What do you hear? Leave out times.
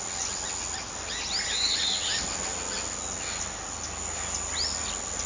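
Woodland ambience.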